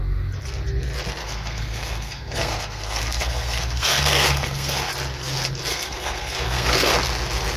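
Wrapping paper rustling and tearing as a small package is unwrapped by hand, with the loudest rip about four seconds in and another near seven seconds.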